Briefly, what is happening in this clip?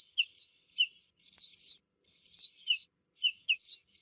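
Ortolan buntings calling.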